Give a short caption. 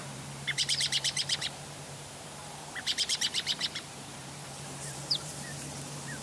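A songbird singing.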